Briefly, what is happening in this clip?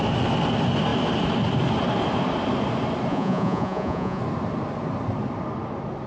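A Keihan train rumbling in an underground station.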